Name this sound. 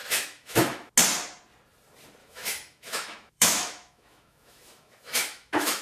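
air rifle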